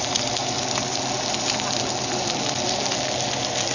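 T-bone steak sizzling in a hot pan alongside onion slices, a steady crackle of spitting fat and juices.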